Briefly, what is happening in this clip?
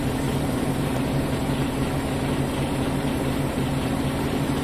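Renault R312 city bus's diesel engine running steadily, heard from on board, its pitch holding level throughout.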